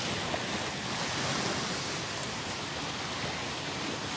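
Shallow sea water lapping and washing at the shore in a steady rush, with wind on the microphone.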